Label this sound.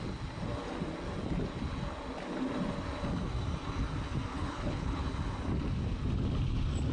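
mountain bike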